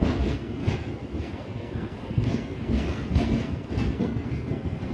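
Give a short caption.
Cholan Express passenger train running, heard from aboard a coach as it pulls out of the station: a steady low rumble with the wheels clattering irregularly over the rail joints.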